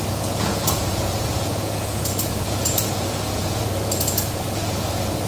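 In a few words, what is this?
clicks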